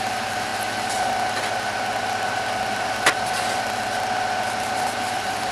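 A steady, even machine hum, with one sharp click about halfway through.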